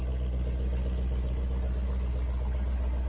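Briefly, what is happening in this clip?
2019 Jaguar XE SV Project 8's 5.0-litre supercharged V8 cold-starting through its quad exhaust. It catches with a quick rev flare and settles into a high cold-start idle.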